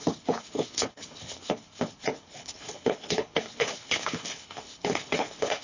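Table knife cutting through soft dough and scraping against a plastic mixing bowl, as milk and water are mixed into flour in a cutting motion: a quick run of taps and scrapes, about three or four a second.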